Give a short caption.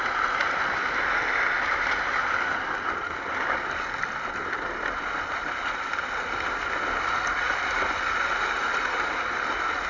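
Steady rolling and scraping of a toy ride-on four-wheeler's hard plastic wheels over asphalt as it is towed along on a strap.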